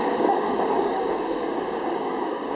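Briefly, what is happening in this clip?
R68 subway train pulling into a station: a steady rumble of steel wheels on the rails that grows louder as the cars come alongside.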